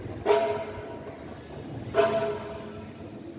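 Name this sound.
ringing tone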